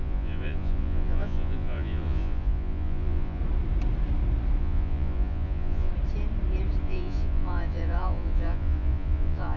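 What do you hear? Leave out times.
Steady engine and road drone heard inside the cab of a Fiat Ducato camper van driving on a wet road.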